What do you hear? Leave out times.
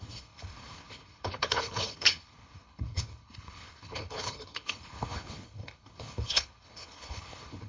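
Small wooden name tags being handled and hung on a wooden wall board: irregular light clicks and wooden taps with a few heavier thumps, amid rustling of clothing.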